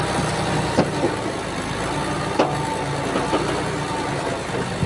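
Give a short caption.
Komatsu crawler bulldozer's diesel engine running steadily.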